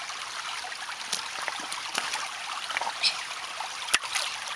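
Shallow creek trickling steadily over stones, with a few small clicks and knocks near the water's edge and one sharper click about four seconds in.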